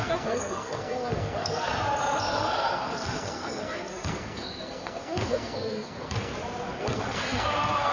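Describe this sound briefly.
Basketball game sounds echoing in a large indoor hall: a basketball bouncing on the wooden court, many short high-pitched sneaker squeaks, and a steady mix of indistinct voices from players and people at the sideline.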